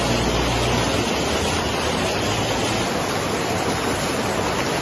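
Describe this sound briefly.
Fast-flowing brown floodwater rushing and churning across a road: a loud, steady rush of water.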